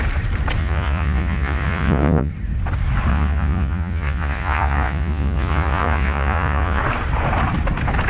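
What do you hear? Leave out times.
Wind buffeting the microphone over mountain bike tyres rolling on a dirt trail, with frequent knocks and rattles from the bike over bumps.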